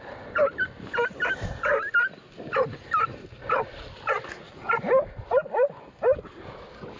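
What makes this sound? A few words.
dog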